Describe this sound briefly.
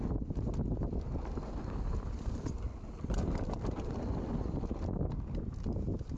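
Mountain bike descending a dry dirt trail, recorded on a GoPro: wind buffets the microphone while the tyres rumble and the bike rattles over bumps, with many short knocks.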